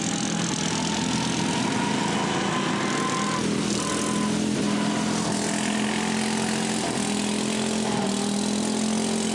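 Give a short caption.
A pack of modified racing riding lawn mowers' small engines running together in a steady drone.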